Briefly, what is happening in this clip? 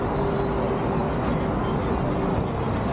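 City street traffic: a steady rumble of cars going by, with a faint engine hum now and then.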